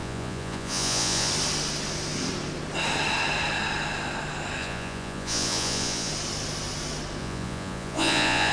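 Four forceful, breathy exhalations, each starting suddenly and fading over a second or two: the controlled tension breathing of Hangetsu kata, made in time with its slow, tensed techniques. A steady low hum runs underneath.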